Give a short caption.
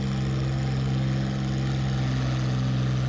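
John Deere farm-stock pulling tractor's engine working flat out under load as it drags a weight-transfer sled, running at a steady pitch.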